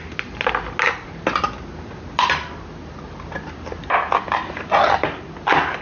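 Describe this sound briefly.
A hair dryer blows steadily.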